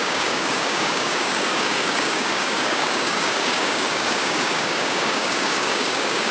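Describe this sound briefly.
Shallow river water running over a bed of pebbles and cobbles: a steady rushing ripple with no breaks.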